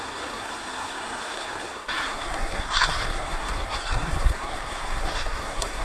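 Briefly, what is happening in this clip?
Spanish goat kids bleating in short, high, wavering calls over a running creek.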